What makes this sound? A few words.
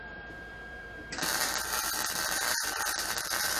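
welder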